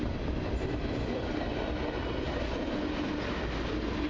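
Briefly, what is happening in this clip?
Freight train cars rolling past at steady speed, a mix of tank cars and covered hoppers: a continuous, even rumble of steel wheels on the rails that does not let up.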